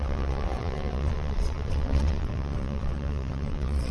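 Wright Gemini double-decker bus heard from inside the upper deck: a steady low rumble of engine and road noise as it drives along.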